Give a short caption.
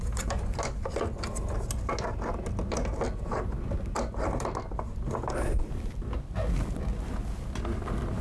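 Irregular clicks, taps and rustling handling noise as electrical wires are folded into a blue plastic ceiling box and a white lampholder is pressed up onto it, with a couple of dull thumps.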